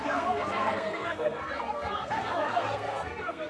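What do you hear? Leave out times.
Speech only: several people talking over one another, crowd chatter.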